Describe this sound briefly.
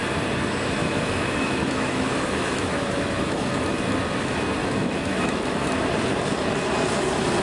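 Heavy diesel machinery running steadily: a Liebherr 974B excavator's engine and hydraulics and the articulated dump trucks it loads.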